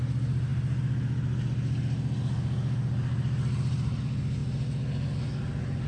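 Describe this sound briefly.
Metra MP36PH-3S diesel-electric locomotive engine running close by with a steady low drone.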